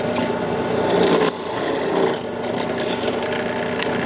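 Benchtop drill press running steadily while its 5/8-inch bit bores a hole through a wooden 1x4 board.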